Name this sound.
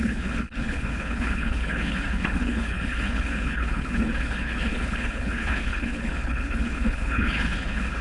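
boat hull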